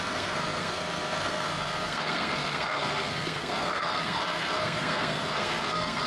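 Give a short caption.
Truck engine running steadily.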